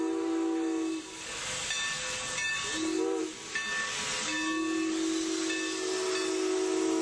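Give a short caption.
Steam train rolling with a steady hiss.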